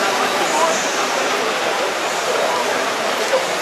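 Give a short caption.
Indistinct chatter of many people echoing in a large hall, a steady babble of overlapping voices with no one voice standing out.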